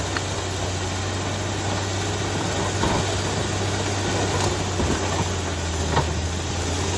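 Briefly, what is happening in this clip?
Komatsu D85EX crawler dozer's diesel engine running under load while its blade pushes rocky soil, with scattered clanks and knocks from the steel tracks and rocks.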